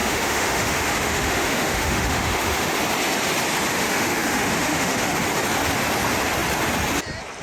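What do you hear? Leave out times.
Sea surf washing up a sandy beach: a steady rush of breaking water with some wind rumble on the microphone.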